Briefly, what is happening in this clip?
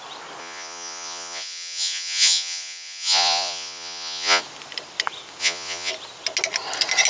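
Scattered metallic clicks and clinks from a brake-line flaring tool, its clamping bar and yoke being handled and fitted onto a new brake line, with a few short rustling scrapes in between.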